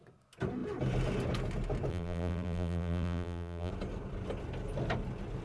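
1971 Volkswagen Beetle Baja bug's air-cooled flat-four engine catching about half a second in as it is restarted after a stall, then running steadily at a low, even note.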